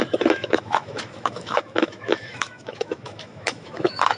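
Close-miked chewing of dry baked clay pot pieces: a rapid, irregular run of sharp crunches and crackles, several a second.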